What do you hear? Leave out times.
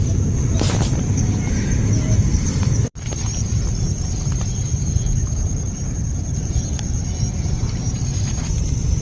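Steady high-pitched insect droning over a low rumble.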